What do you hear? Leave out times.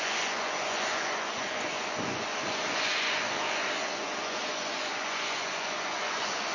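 Jet airliner engines running at a busy airport.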